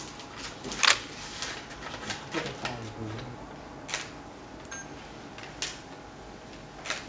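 Paper bag and plastic wrapper being handled: irregular sharp crinkles and clicks, the loudest about a second in, as a wrapped pastry is bagged and the bag folded shut and sealed with a sticker.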